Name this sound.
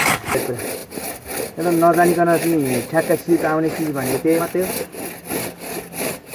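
hand saw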